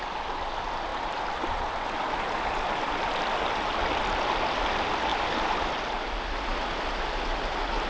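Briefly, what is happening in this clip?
Small freestone mountain stream running over rocks.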